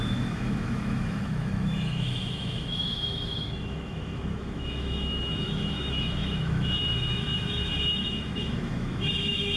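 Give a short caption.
Steady road-traffic rumble, with short high-pitched vehicle horn toots several times over it.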